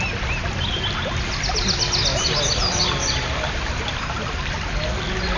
Soundscapes > Nature
An ambience recording at Cannock Chase, Staffordshire. Morning recording with a Zoom F3 and 2 Em272Z1 Omni directional mics.
morning, recording, nature, birds, field, ambience